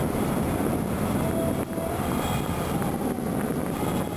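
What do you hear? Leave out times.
Wind buffeting the microphone over a steady low rumble of harbour machinery, with faint steady whines.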